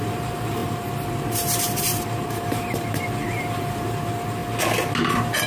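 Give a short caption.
Wire balloon whisk stirring flour into thick banana batter in a glazed ceramic bowl.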